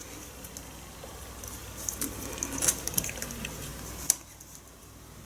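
Handling noise from a bicycle GPS mount being fitted to the handlebar by hand: scattered small clicks and rubbing, busiest in the middle, with one sharp click about four seconds in.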